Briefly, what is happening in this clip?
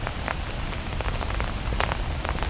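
Light rain falling: many small, irregular drop ticks over a steady hiss, with a low rumble underneath.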